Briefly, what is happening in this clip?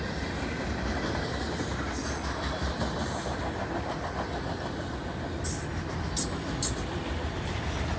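Freight cars of a passing train rolling by at close range.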